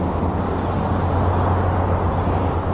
仁和步道, Hukou Township - under the high-speed railroads
under high-speed railroads, traffic sound, birds sound, Suona, Zoom H2n MS+XY
Hsinchu County, Taiwan